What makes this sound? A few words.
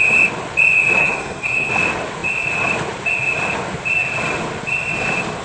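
whistle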